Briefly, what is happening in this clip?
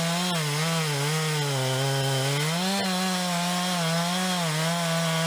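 Two-stroke chainsaw cutting into the base of a standing tree at full throttle, its pitch dipping and recovering as the chain bogs in the wood.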